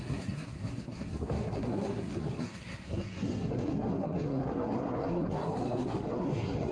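Freight train rolling past, a steady rumble of its cars' wheels on the rails, louder and even from about three and a half seconds in.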